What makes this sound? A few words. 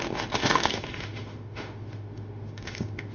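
card pack wrapper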